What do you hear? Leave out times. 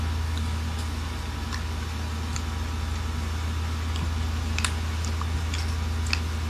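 Metal spoon clicking against a ceramic bowl while stirring and scooping creamy fruit salad: a few scattered light clicks.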